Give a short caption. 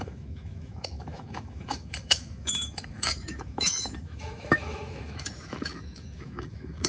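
Steel tyre levers clinking and scraping against the rim of a small dirt-bike wheel as a knobby tyre is pried off, with the rubber rustling and shifting. A handful of sharp metallic clinks stand out among the irregular scrapes and knocks.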